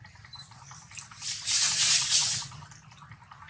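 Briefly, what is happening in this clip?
Soft wet squishing and smacking in three bursts, as a long-tailed macaque handles mashed soft yellow fruit.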